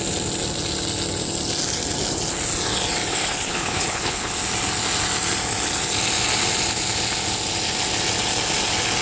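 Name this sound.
water pump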